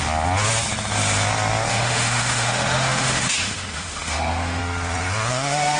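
Petrol strimmer (brush cutter) engine running, its revs dipping and rising as it cuts through long grass and reeds. A single sharp click about halfway.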